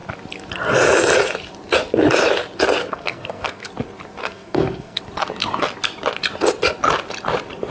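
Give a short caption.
Close-up mouth sounds of eating spicy-sauced beef bone marrow.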